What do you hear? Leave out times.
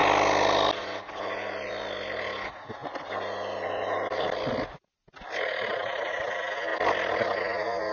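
AUXITO A501 portable tire inflator's compressor switching on and running steadily with a constant hum while inflating a car tire.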